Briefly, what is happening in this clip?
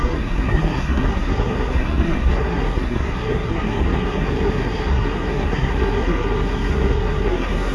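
Diesel engines of a heavy-haul pull truck and push truck working steadily under a roughly 414,000 lb combined load as the convoy rolls slowly past: a constant low rumble with a faint steady whine above it.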